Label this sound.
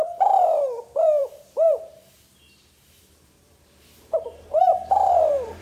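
dove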